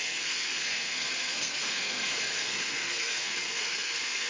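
Drawer slide guide roll forming machine running with its hydraulic unit: a steady, loud hissing machine noise with no breaks.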